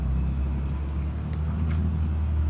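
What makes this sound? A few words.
UTV engine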